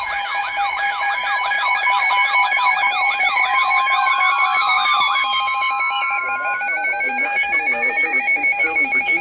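Several NOAA weather radios sounding their alert tones at once for a new warning: a fast warbling siren-like tone, steady beeps and a rapid on-off beep layered over slow rising and falling sweeps. Near the end the warbling gives way to a fast pulsing alarm.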